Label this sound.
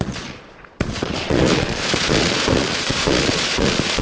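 fireworks cake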